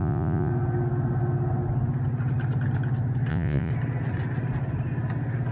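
Mitsubishi hydraulic passenger elevator: a steady low mechanical hum in the car while the doors close, with light rattling and a sharp click about three and a half seconds in.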